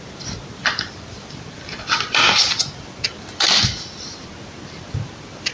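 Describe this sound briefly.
Plastic phone case being handled.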